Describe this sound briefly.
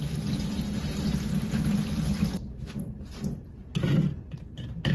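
Kitchen handling sounds around running tap water: a run of light, evenly spaced clicks, the rustle of a plastic bag of salad leaves tipped into a salad spinner, and a stretch of steady running water.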